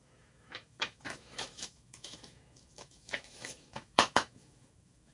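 A disc being taken out of a plastic Blu-ray case: a run of small, faint clicks and rustles, ending in two sharper clicks a little after four seconds in.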